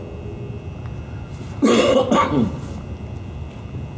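A man coughing: a short fit of a few coughs about two seconds in, starting sharply.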